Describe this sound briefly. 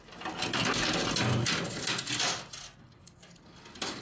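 Coins clinking and clattering against each other in a coin pusher machine, in three bursts of rapid metallic clicks.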